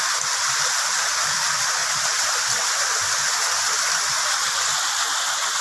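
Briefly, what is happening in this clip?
Small waterfall spilling over mossy rock ledges: a steady rush of falling water.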